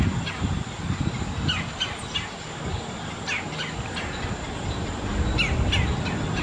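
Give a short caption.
Songbirds chirping.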